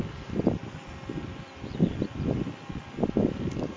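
Wind buffeting the microphone, a gusty low rumble that comes and goes in uneven surges.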